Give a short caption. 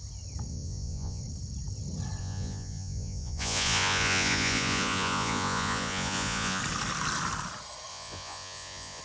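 Steady chorus of crickets chirping, with low rustling and a few sharp knocks as hands work at the base of a plastic stock tank.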